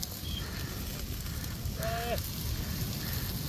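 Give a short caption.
Dry brush burning in a wildfire: a steady crackling of flames.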